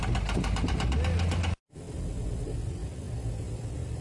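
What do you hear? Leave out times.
A diesel engine running.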